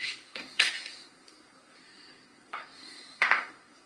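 Small metal fly-tying tools, including a wire whip-finish tool, clinking and scraping as they are handled: a few short, sharp clicks near the start and again about three seconds in.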